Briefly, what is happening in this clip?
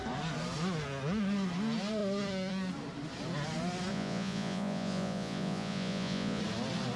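Several youth dirt bike engines revving at once, their pitches rising and falling quickly and overlapping as the riders work the throttle.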